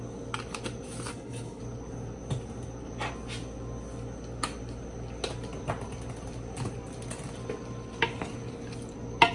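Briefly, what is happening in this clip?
Wooden spoon stirring chicken and vegetables in a square copper-coloured pan, giving scattered knocks and scrapes against the pan, over a steady hum.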